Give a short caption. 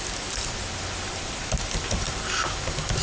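Typing on a computer keyboard: irregular keystroke clicks, some sharper than others.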